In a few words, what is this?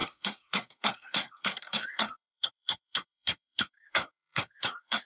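knocking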